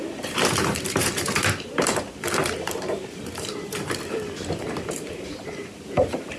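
Quick crisp clicks and crackles of crab-leg shells and an aluminium foil pan being handled, busiest in the first few seconds, with one sharp click near the end.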